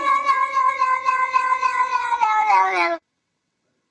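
A cat's long, loud yowl held for about three seconds, dropping in pitch near the end before it cuts off.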